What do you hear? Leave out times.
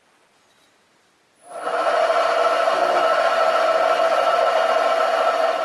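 Metalworking machine tool.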